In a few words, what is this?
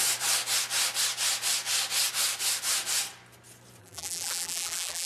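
sanding foam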